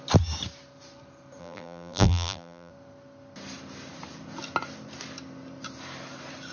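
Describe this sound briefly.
Power drill driving a socket extension, run in three short bursts to spin bolts out of a cast-iron gearbox cover.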